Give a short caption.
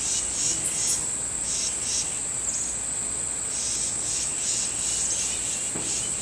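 Steady high-pitched trilling of insects.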